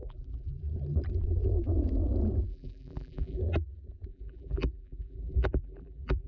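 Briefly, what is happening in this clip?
Underwater sound picked up by a GoPro Hero 8 in its housing.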